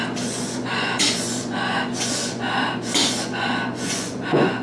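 A person breathing hard through the mouth, sucking air in and blowing it out in hissing breaths about twice a second, a few of them sharper and louder: the panting of someone whose mouth is burning from hot spicy food.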